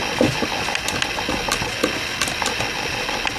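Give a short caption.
An American Curl kitten's claws and paws tapping and scrabbling on a cat tree's fabric and sisal: scattered, irregular light clicks and taps.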